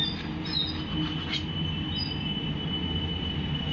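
Knife cutting through a soft steamed cake on a stainless steel plate, with a few short high squeaks near the start and a thin, steady high squeal as the blade scrapes the steel, over a low steady hum.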